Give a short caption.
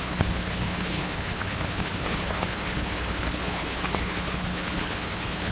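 Steady hiss and low hum of an old film soundtrack between narration, with a few faint scattered clicks.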